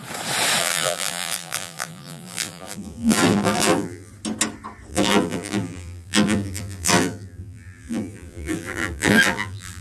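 A rustle at first, probably the tarpaulin being handled. Then, from about two and a half seconds in, a steel hand cart rattles over rough sandy ground while it is pushed, its metal frame knocking and clanking about once a second over a low rumble.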